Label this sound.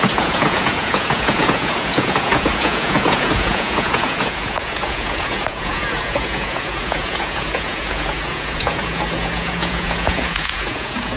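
rain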